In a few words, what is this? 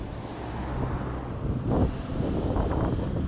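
traffic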